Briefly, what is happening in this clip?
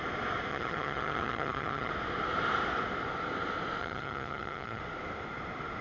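Ocean swell surging and foaming over the rocks below, a steady rush of surf, with wind noise on the microphone.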